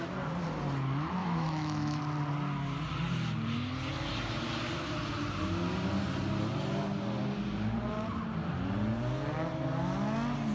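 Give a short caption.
Two drift cars sliding through a corner in tandem, their engines revving up and down repeatedly as the drivers work the throttle, over continuous tyre squeal.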